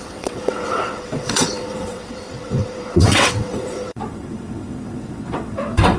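Household knocks: a sharp click, then a thump about three seconds in as a kitten jumps onto a table. Near the end a plastic cat flap rattles and knocks as a cat paws at it.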